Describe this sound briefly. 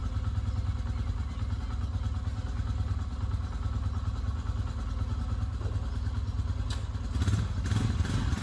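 Modified Honda XR250 Tornado motorcycle's single-cylinder engine idling steadily.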